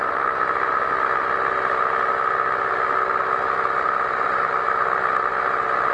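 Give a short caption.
Powered paraglider's engine and propeller running steadily in flight, a continuous drone.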